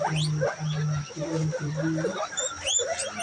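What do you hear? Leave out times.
A herd of guinea pigs calling while they feed.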